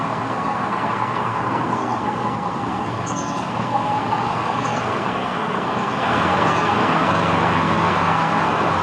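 Steady rushing noise that jumps louder about six seconds in, when the hot-air balloon's propane burner fires and keeps burning. Small birds chirp briefly several times.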